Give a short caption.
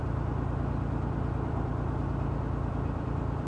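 A narrowboat's diesel engine running at cruising speed with a steady, rapid beat.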